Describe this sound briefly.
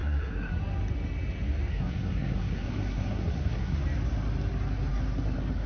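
V8-powered hot rods and custom pickups rumbling at low speed as they cruise slowly past.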